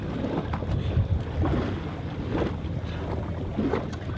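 Wind buffeting the microphone over water lapping and splashing around a small boat, with a few short splashes about one and a half, two and a half and three and a half seconds in.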